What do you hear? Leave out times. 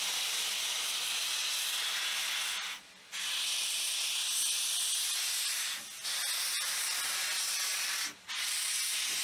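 Steam locomotive venting a loud, steady steam hiss as it moves slowly.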